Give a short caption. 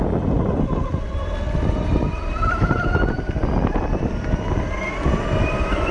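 BMW C-Evolution electric maxi-scooter riding, heard close to the rear wheel and drive housing: heavy wind and road noise with the electric drive's whine climbing steadily in pitch as the scooter gathers speed.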